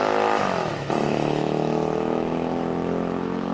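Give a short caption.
1971 Honda CB175's parallel-twin engine idling steadily.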